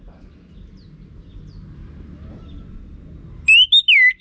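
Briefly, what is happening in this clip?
Orange-headed thrush singing three phrases.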